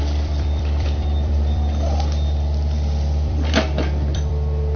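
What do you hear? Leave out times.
Yanmar mini excavator's diesel engine running steadily while it digs.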